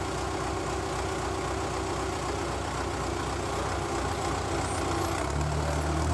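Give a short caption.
Alan Keef four-wheel diesel-hydraulic narrow-gauge locomotive running with its engine idling.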